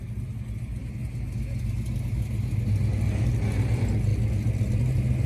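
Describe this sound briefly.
A car engine rumbling at low speed with a deep, steady note.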